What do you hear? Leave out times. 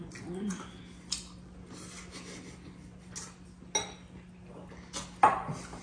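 A metal spoon and chopsticks clinking and scraping in bowls as two people eat, about a dozen scattered sharp clinks at irregular intervals. A faint steady hum runs underneath.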